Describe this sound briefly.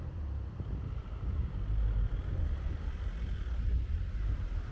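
Busy city street: an uneven low rumble of motor traffic, with wind buffeting the microphone.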